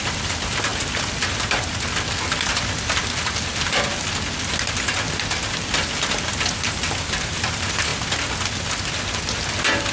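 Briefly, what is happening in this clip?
Brush pile fire crackling, with scattered sharp pops, over a steady hiss of falling rain.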